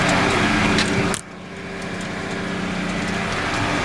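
Case IH tractor engine running steadily under load while pulling a beet topper, heard from inside the cab. About one and a half seconds in there is a sharp click, and the sound turns suddenly quieter and duller before slowly building back.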